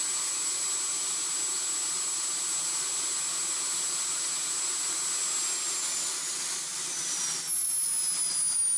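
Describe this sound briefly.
Model jet turbine running with a high whine over a steady rush of exhaust.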